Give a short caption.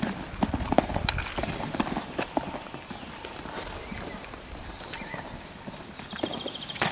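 Hoofbeats of a ridden horse moving over sand arena footing, in a repeating rhythm that comes and goes across the gaits.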